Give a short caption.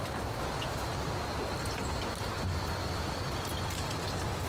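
Steady light rain falling, heard as an even hiss.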